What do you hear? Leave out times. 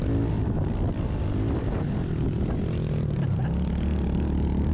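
Pit bike engines revving hard, their pitch rising and falling again and again as the throttle is opened and closed.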